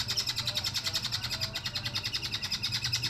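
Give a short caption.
Male green leafbird (cucak ijo) singing.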